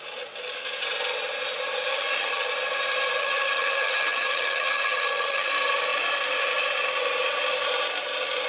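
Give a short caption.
Metal-cutting bandsaw, set upright, cutting through a thin sheet of metal: a loud, steady, screechy cutting sound over the blade's hum.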